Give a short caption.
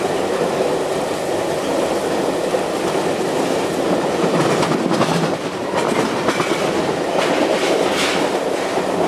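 Excursion train rolling along at speed, heard from aboard: a steady rumble of steel wheels on the rails.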